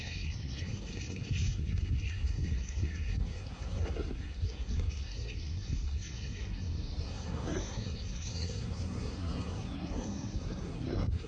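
Outdoor river-shore ambience: a low, uneven rumble with a few faint bird chirps, and a single sharp thump near the end.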